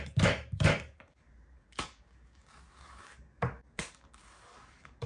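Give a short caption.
Kitchen prep sounds. A chef's knife cuts through an apple onto a wooden chopping board.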